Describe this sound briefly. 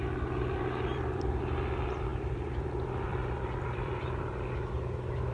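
Steady low engine drone, a motor running at constant speed with a hum of several even tones.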